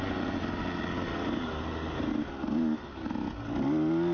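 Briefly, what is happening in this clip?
KTM motocross bike's engine revving hard under riding, its pitch climbing and dropping again and again as the rider opens and shuts the throttle and changes gear around the dirt track.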